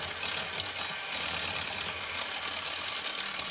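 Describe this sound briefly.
Electric hand mixer running steadily at low speed, beating softened butter with egg yolks into a foam.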